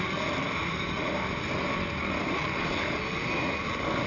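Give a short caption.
Kawasaki KX125 two-stroke dirt bike engine with other motocross bikes running around it, first at a steady drone.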